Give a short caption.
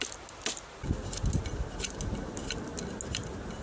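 Fixed-blade bushcraft knife chopping into wood on a stump.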